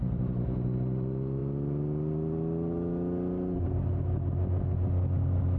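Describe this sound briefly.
2019 Yamaha MT-09's three-cylinder engine through an Akrapovic carbon full-system exhaust with no dB killer, heard from the rider's seat.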